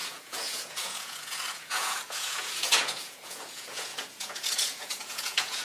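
Sheets of brown construction paper rustling and crinkling as they are handled, with scissors snipping through the paper. The sound comes as irregular bursts, the sharpest about two and a half seconds in.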